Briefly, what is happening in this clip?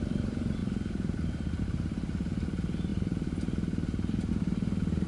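Steady low engine rumble from road traffic, with motorcycles riding past.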